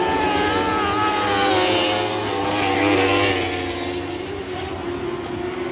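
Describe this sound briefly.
Lightning sprint car engines running at racing speed on a dirt oval, their pitch rising and falling through the turns.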